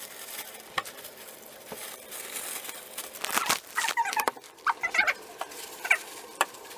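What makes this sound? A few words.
animal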